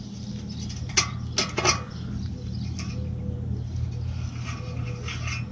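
A hand ratchet working a fog-light bracket bolt: a few short metallic clicks and clinks, bunched about one to two seconds in with fainter ones later, over a steady low hum.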